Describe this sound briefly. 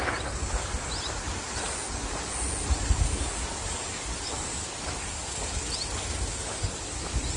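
Wind rumbling on the microphone and rustling through tall silver grass.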